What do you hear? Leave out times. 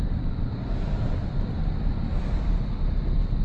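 Cabin noise of a GMC pickup truck on the move: a steady low engine and road rumble.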